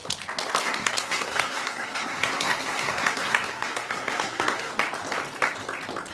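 Audience applause, many hands clapping at once; it starts right away, holds steady, then dies away about a second before the end.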